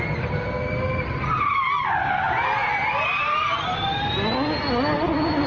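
Audi S1 Hoonitron electric race car's motors whining under hard acceleration, with its spinning tyres skidding and squealing. The whine dips about one and a half seconds in, then climbs steadily for about three seconds before levelling off.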